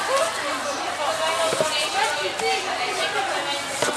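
People chattering in the background, with a single sharp knock of a kitchen knife against a cutting board just before the halfway point as rind is sliced off a watermelon.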